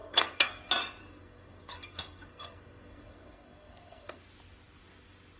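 Metal spoon clinking and scraping against a ceramic bowl while mixing chopped raw meat: four sharp clinks in the first second or so, two more about two seconds in, then only faint taps.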